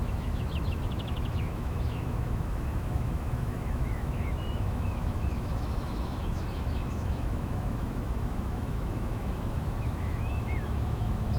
hünger, feldweg: weide - the city, the country & me: pasture, birds
birds, long grass rustling in the wind
the city, the country & me: may 7, 2011
Wermelskirchen, Germany, 7 May 2011, ~14:00